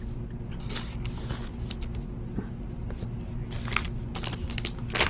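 Light rustling and clicking of a trading card and a plastic sleeve being handled, then the foil wrapper of a baseball card pack crinkling loudly near the end as it is opened.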